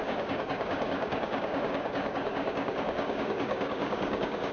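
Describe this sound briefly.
Wire nail making machine running, a continuous fast mechanical clatter of rapidly repeating strokes.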